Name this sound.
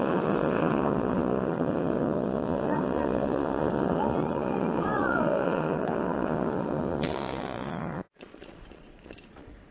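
surf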